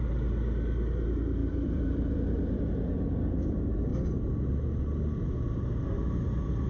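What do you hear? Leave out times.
Diesel semi trucks rumbling steadily as they pass close by.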